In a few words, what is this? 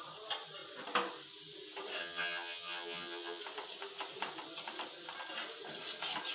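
ladle in pot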